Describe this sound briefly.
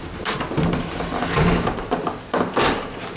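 Milgard window sash being worked back into its frame: several sharp knocks and clacks with sliding and scraping as the sash moves in its side tracks.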